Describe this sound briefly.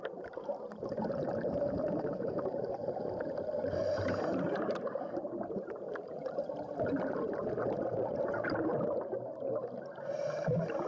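Scuba regulator breathing heard underwater.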